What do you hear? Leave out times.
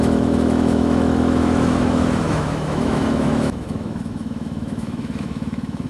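Benelli TNT 125's single-cylinder 125cc engine running steadily under throttle while the bike is ridden.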